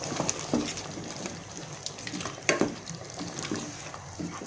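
Spatula stirring a thick chicken curry in a nonstick pot, with a few irregular scrapes and knocks against the pot, the strongest about two and a half seconds in.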